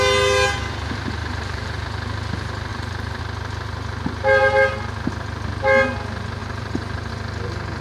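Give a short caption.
Car horn honking over a steady low rumble.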